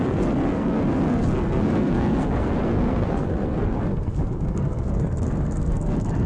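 Wind buffeting the microphone of a motorcycle riding at speed: a loud, steady rush with little else audible.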